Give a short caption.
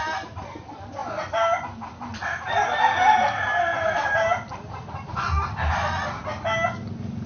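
Chickens clucking, with a rooster crowing.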